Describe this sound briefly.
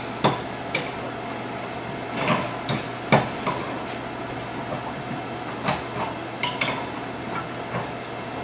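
Irregular metallic clicks and clinks as brass quick-connect fittings on a refrigerant line set are threaded onto an air conditioner outdoor unit's service valves and turned with a wrench, over a steady low hum.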